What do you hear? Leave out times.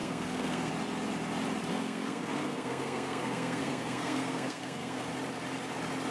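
2007 Yamaha R6's inline-four engine running at a steady idle just after starting up, through its GYTR aftermarket exhaust.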